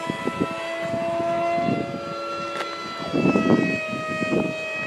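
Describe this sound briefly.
Electric-powered RC foam jet plane's motor whining as it flies overhead.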